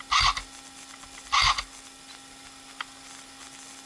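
Two slow footsteps crunching on a rubble- and grit-covered floor, about a second apart, followed by a faint click.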